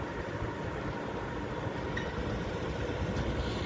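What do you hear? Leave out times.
PKP Cargo ET22 electric freight locomotive hauling a long train of hopper wagons out of the station. Wheels roll on the rails with a steady running noise that grows slowly louder as the wagons pass, with faint thin whines over it.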